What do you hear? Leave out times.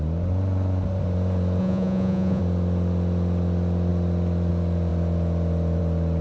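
Heard from inside the cabin, a tuned, big-turbo Mitsubishi Lancer Evolution X GSR's turbocharged four-cylinder engine drones at a steady speed while cruising.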